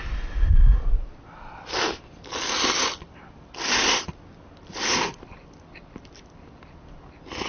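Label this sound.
slurping noodles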